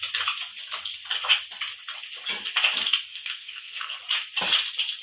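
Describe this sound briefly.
Fresh cassava leaves rustling and crackling as they are handled by hand and dropped into a plastic tub.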